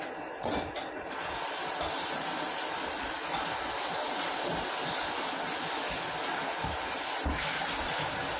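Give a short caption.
Steady hiss and sizzle of cooking oil heating in a wok on the stove, with scattered clicks and knocks of kitchen utensils.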